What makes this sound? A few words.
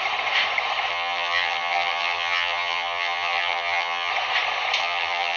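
ticking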